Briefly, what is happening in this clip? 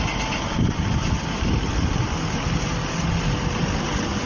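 Chopped-straw compress baler running with steady machine noise and a few short knocks.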